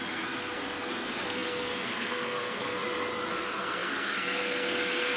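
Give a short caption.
CNC plasma cutter cutting a slot in an aluminium mast tube.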